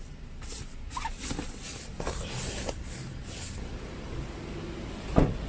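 Rustling and a few light clicks of someone getting out of a car, then one heavy thump about five seconds in, a car door being shut.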